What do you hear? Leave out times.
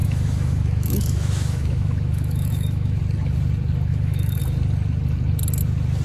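Steady low rumble of a small fishing boat under way on choppy water, with wind buffeting the microphone and a few brief hissing splashes.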